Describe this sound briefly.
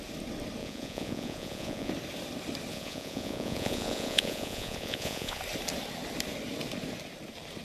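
Dog sled running along a snow trail: a steady rushing of the runners over the snow, with wind on the microphone and scattered small clicks and knocks from the sled.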